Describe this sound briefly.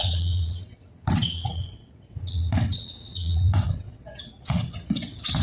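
Basketball bouncing on a hard court during play.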